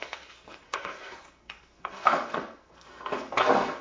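Cardboard packaging and plastic wrapping being handled: an irregular rustling and scraping, with a sharp click about a second in and louder rustles about two seconds in and near the end.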